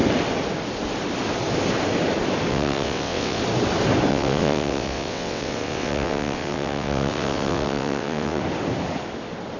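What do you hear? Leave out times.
Ocean surf on a beach.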